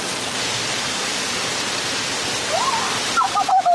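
Steady rush of a waterfall. A high-pitched voice calls out near the end.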